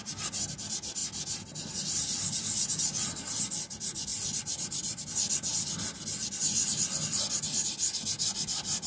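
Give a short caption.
Fingertips rubbing back and forth over a pastel drawing on paper, blending the colour.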